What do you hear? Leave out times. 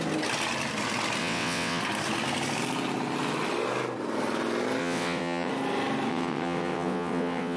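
Race sedans' engines running hard on a dirt track, with revs climbing and dropping several times as cars accelerate and lift through the corner. A steady drone of other engines on the track lies underneath.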